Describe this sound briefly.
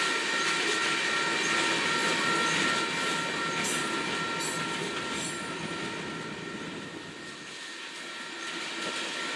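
Open-top gondola freight cars rolling steadily past with the clickety-clack of wheels over rail joints and scattered sharp clicks.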